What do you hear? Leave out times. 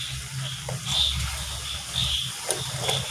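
Chilli powder and turmeric frying in hot oil in an aluminium kadai, stirred with a wooden spatula.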